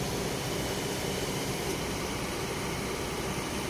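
Diesel engine of a Kobelco crawler excavator running steadily, a low, even drone with no sudden knocks.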